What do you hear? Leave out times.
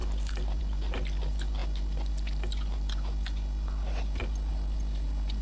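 Close-up chewing and mouth sounds of someone eating rice and egg omelet curry by hand, with soft smacks and clicks scattered throughout, over a steady low hum.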